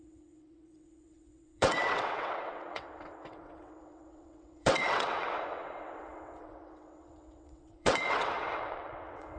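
Three 9mm pistol shots from a Glock 23 fitted with a 9mm conversion barrel, about three seconds apart. Each is a sharp crack as the subsonic bullet strikes a steel silhouette target, followed by a ring that fades over a couple of seconds.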